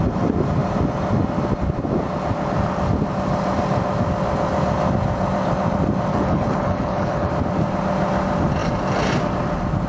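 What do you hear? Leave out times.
Liebherr LRB 125 piling rig's diesel engine running steadily with a constant hum and a higher steady tone while its hydraulics move the leader mast.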